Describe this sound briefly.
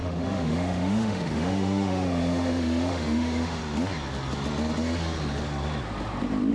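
Husqvarna TE300's single-cylinder 300 cc two-stroke engine revving up and down, the pitch rising and falling, as the bike is ridden through muddy water.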